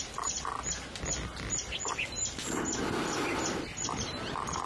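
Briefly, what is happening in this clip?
Birds calling.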